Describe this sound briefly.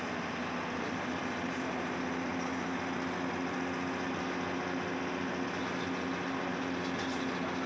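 Interior noise of a Dennis Dart single-deck bus with an Alexander ALX200 body, travelling at a steady speed. The diesel engine's drone carries a constant deep hum under a broad rushing noise, heard from inside the passenger saloon.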